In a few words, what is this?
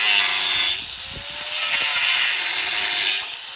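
power tools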